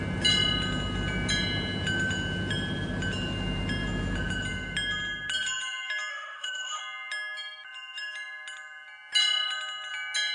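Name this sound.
chimes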